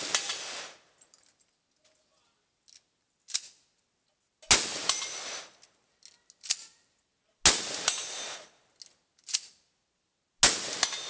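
Four loud gunshots from a long gun, about three seconds apart, each trailing off for about a second. Between shots come quieter sharp clicks as the action is worked, each about a second before the next shot.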